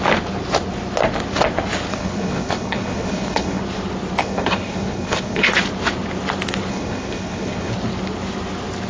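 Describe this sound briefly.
Fluffy shaving-cream slime being squeezed and stretched by hand, giving irregular sharp clicks and pops of trapped air, some much louder than others, over a steady low hum.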